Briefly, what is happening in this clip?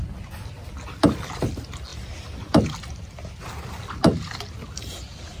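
Knocks against the hull of a small boat on the water.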